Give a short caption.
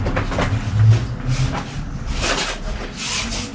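Handling noises of bicycle repair work: scattered clicks, knocks and rustling of tools and parts against the bike and bench.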